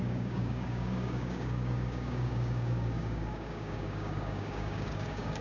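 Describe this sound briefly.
Engine and cabin noise of a Russian van driving off-road, heard from inside: a steady engine drone over road noise, with knocks and rattles from the rough track.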